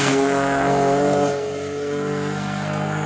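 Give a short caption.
BMW E36 rally car driving hard past on a gravel stage.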